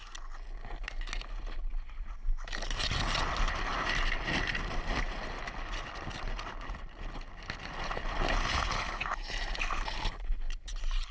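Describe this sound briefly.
A person pushing on foot through tall dry grass and weeds.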